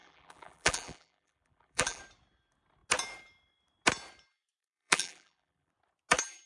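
Eight 9mm pistol shots from a Glock 19X, fired at a steady pace of about one a second. Several shots are followed by a short metallic ring as rounds strike the steel plate targets.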